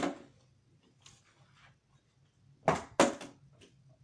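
A few short, sharp knocks and thuds: a plastic water bottle striking a wooden bookshelf and tipping onto its side after a failed flip. There is one knock just after the start, a quick cluster about three seconds in, and another sharp knock near the end.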